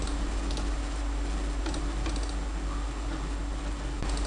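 A few computer mouse clicks, the sharpest about four seconds in, over a steady hiss with a low hum.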